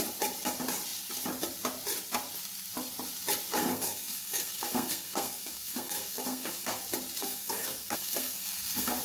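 Chopped onions and ginger-garlic paste frying in coconut oil with a steady sizzle, while a steel spoon stirs them, scraping and knocking against the kadai several times a second.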